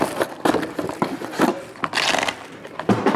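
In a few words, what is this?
plastic wrap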